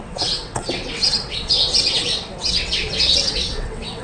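Small birds chirping over and over in short, high, thin calls, with a faint steady hum underneath.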